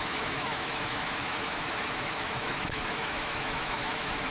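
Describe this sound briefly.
Waterfall and the rocky cascades below it rushing, a steady, even roar of falling water.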